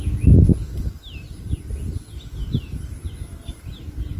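Birds chirping in short, repeated sweeping calls over a faint high pulsing trill, with a short loud thump about half a second in.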